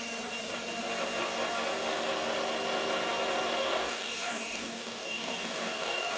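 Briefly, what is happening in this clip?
Gyroscopic inertial thruster running.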